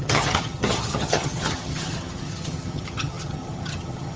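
Handling noise from unpacking: a brief rustle of plastic packaging about half a second in, then scattered light clicks and taps as a small plastic remote control is handled, over a faint steady low hum.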